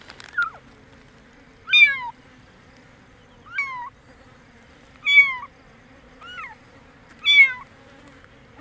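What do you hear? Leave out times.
Kitten mewing.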